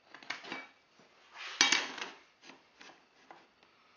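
Metal speed square clattering and scraping against an aluminum composite panel as it is moved into place, with one sharp clack about two seconds in.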